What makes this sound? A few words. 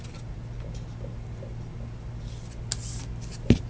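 card holder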